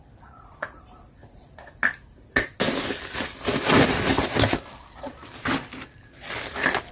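A few light clicks as plastic-capped tie rod ends are handled, then loud crinkling and rustling of bubble wrap as a wrapped tie rod end is pulled out of it, with a sharp crack near the end.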